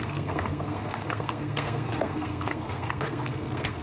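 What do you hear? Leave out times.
Thick peanut kare-kare sauce simmering in a pan: scattered soft bubbling pops over a steady low hum. Light rustles come as handfuls of yardlong beans are dropped onto the greens.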